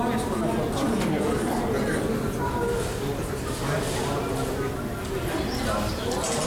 A recording of the Native American section of the Denver Art Museum